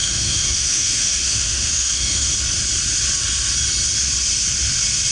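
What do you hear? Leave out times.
Zip line trolley's pulleys running along the steel cable with a steady high hiss, mixed with wind rushing over the microphone.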